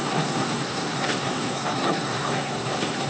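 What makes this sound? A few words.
water tap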